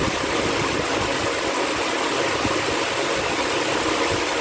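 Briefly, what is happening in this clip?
Steady machine hum, like a motor or fan running, with a constant low drone. A few light taps of chalk on the blackboard stand out briefly.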